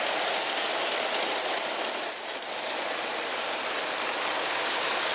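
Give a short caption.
Large-scale live-steam model freight train rolling past close by: a steady clatter of many small wheels on the garden-railway track.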